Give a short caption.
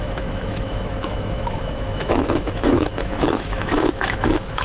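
Ice cubes dusted with matcha powder being bitten and crunched, in runs of sharp cracks, with a metal spoon scraping and clinking against the ice and the glass bowl.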